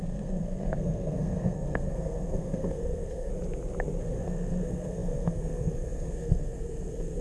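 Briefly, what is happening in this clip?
Underwater sound of the sea among rocks: a low rumble with scattered faint clicks.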